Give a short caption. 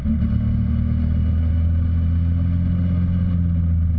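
X15 super pocket bike's small engine running steadily under way.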